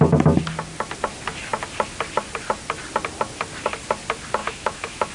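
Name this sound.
rattle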